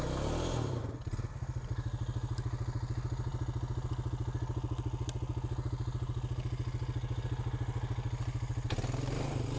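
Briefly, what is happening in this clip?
A vehicle engine running at low speed on a rough, steep trail section, the throttle rising and falling.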